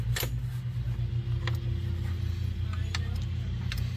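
A steady low mechanical hum, with a few light metallic clicks as the metal hardware of an RV step stabilizer leg is handled and adjusted; the sharpest click comes about half a second in.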